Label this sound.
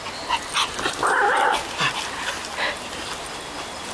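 dog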